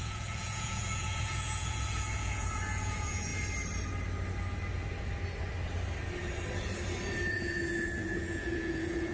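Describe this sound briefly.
Norfolk Southern diesel-hauled freight train passing at close range.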